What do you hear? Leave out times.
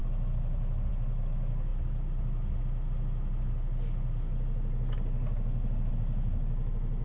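Heavy-duty tow truck's diesel engine idling steadily, heard inside the cab.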